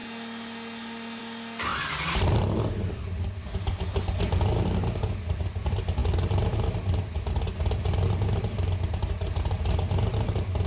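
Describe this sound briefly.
Supercharged Hemi V8 of a 1979 Ford F-350.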